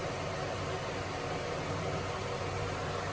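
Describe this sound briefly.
A 20-inch box fan converted to 12 V DC with a 24 V, 150 W scooter motor, running steadily on high at about 77 W: an even rush of moving air with a low motor hum underneath.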